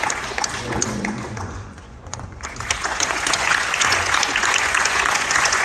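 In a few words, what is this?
applause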